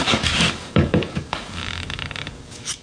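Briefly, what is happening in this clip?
Clicks and rattles of a Porter-Cable pneumatic stapler being loaded with half-inch staples.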